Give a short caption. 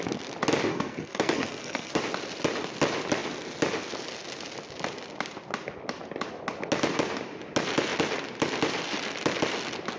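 Fireworks going off in a dense, continuous barrage.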